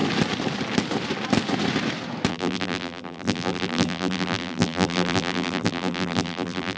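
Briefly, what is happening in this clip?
Fireworks display: many sharp bangs in quick succession over continuous crackling.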